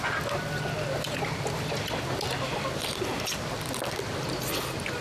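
Close eating sounds of pickled raw crab: short, irregular crunches, clicks and smacks as crab shell and meat are bitten and chewed, the sharpest crack about four seconds in, over a low steady hum.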